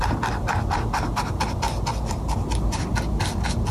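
Wide flat bristle paintbrush scratching across canvas as it lays on black acrylic paint, in quick regular strokes about five a second.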